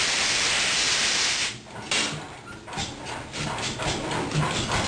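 Brons marine diesel engine being started: a loud hiss of starting air for about two seconds, a sharp bang as it cuts off, then the engine catches and runs with an even rhythm of knocks.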